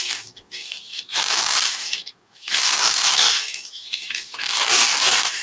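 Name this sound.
plastic bag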